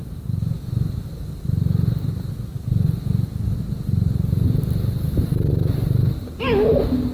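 A long-haired domestic cat purring while being stroked, a low purr that swells and fades in repeated pulses. A brief rising-and-falling call comes near the end.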